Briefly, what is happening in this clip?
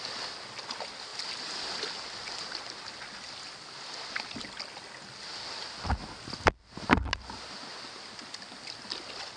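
Small waves lapping against a kayak's hull on calm sea, over a steady high hiss.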